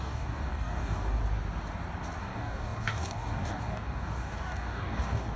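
Tire iron working the soaped bead of a large tubeless truck tire onto its steel rim: a few light clicks and a short squeak about halfway through, over a low steady rumble.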